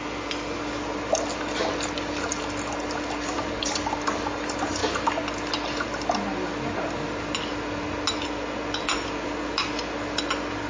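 A steel spoon stirring a semolina and milk mixture in a bowl, then the thick mixture poured into a steel saucepan of hot milk while the spoon scrapes and clinks against the bowl several times in the second half. A steady low hum runs underneath.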